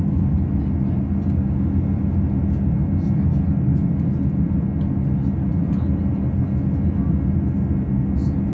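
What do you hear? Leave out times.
Inside a Class 158 diesel multiple unit under way: the underfloor diesel engine drones steadily over a heavy, even rumble of wheels on the rails.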